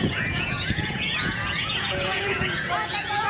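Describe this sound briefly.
Many white-rumped shamas singing at once, a dense, unbroken tangle of whistles, trills and chattering calls.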